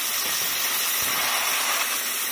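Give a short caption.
CNC plasma cutter torch cutting through steel plate.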